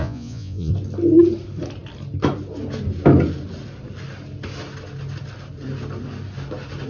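Plastic bottles handled and set down at the bathtub: a few sharp knocks and clicks, the loudest about three seconds in, over a faint steady hum.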